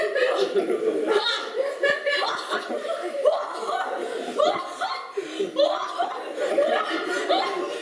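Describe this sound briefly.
Audience laughing and chuckling, on and off.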